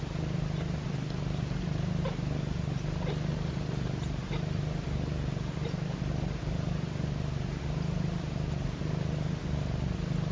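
Mother cat purring steadily, a low continuous rumble, with a few faint ticks over it. Near the end a newborn kitten gives one short, high meow that rises and then falls.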